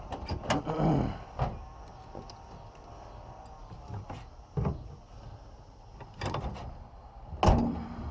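Ratchet strap and gear being handled in a pickup truck bed: a handful of sharp metallic knocks and clanks spread through, with brief scraping between them.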